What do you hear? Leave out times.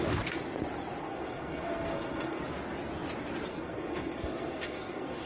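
Small aviary birds.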